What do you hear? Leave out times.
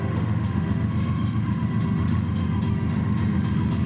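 CSX freight diesel locomotive sounding its multi-note air horn at the road crossings.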